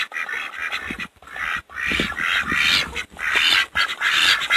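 White domestic ducks quacking again and again in short calls, with brief gaps between them.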